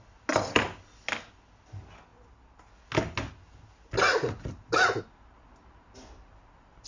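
Handling noises on a wooden workbench: a plastic tool case being picked up and opened, a handful of short knocks and clicks spaced out over several seconds.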